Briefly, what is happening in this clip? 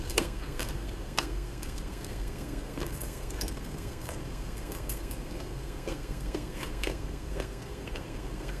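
Close-up chewing and biting on fried chicken.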